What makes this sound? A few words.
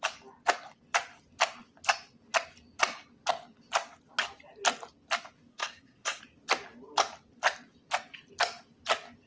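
mortar and pestle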